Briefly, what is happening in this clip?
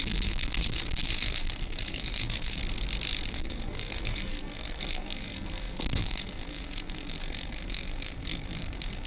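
Road noise inside a vehicle cruising at highway speed: a steady low rumble of tyres and engine under a hiss of wind.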